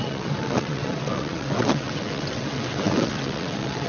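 Heard from inside a car driving along a flooded road in heavy rain: a steady wash of rain and water noise from the tyres and the car's body. A few short knocks or splashes stand out.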